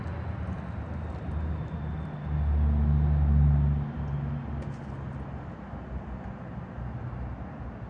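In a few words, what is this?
dog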